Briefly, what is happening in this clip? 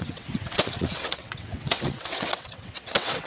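Dry fan-palm fronds being torn and snapped.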